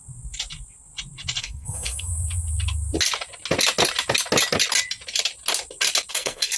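A ratchet clicking in quick, uneven strokes as nuts are run onto the studs of an exhaust pipe joint flange. The clicking starts about three seconds in, after a few light metallic clinks.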